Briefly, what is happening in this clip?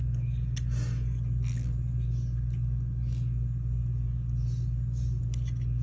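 Steady low hum, with faint scattered clicks and small scrapes of bail-making pliers working a silver spread-knife bracelet as it is bent into a curve.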